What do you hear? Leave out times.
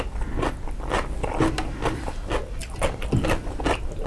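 Close-up eating sounds: chewing and biting through a mouthful of rice and pork leg curry, with many small wet mouth clicks and crunches at an uneven pace.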